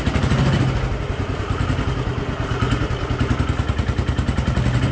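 Royal Enfield Thunderbird 350's single-cylinder four-stroke engine running at low revs as the bike rolls slowly, with a steady, quick thumping beat that eases a little near the end.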